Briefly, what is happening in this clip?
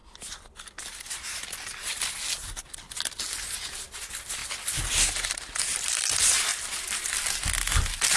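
Dry maize leaves rustling and crinkling as a hand pushes through and handles the corn plants, with a few louder tearing crackles.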